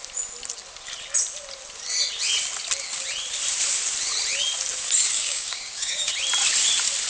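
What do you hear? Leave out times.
Small birds chirping and twittering again and again in short calls over a quiet outdoor background.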